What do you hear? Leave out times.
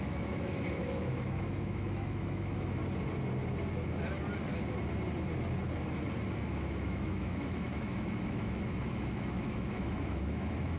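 Diesel engine of a 1999 New Flyer D40LF transit bus running steadily and loudly, its note shifting up and down in pitch several times.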